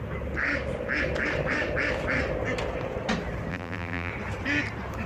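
Ducks quacking faintly: a run of short quacks about a half to two and a half seconds in and another quack near the end, with a single click in between.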